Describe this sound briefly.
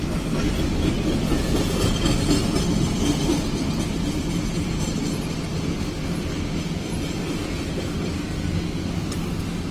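Double-stack intermodal container train rolling past, with a steady rumble of its wheels on the rails, heard from inside a car by the track.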